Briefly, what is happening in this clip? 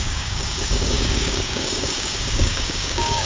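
Onions, green peppers and steak frying on a Blackstone flat-top griddle.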